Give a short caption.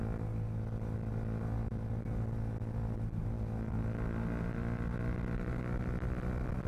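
Motorcycle engine running at fairly steady revs while riding.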